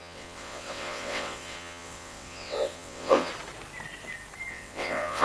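Wild animal calls: a few short calls that fall in pitch, the loudest near the end, over a faint steady high tone.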